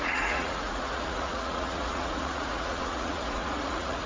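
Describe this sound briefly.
Steady background hiss with a low hum underneath, the room or microphone noise of the recording while no one speaks.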